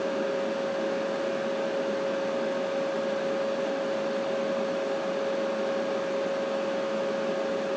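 A machine running steadily: an even fan-like whir with one constant humming tone.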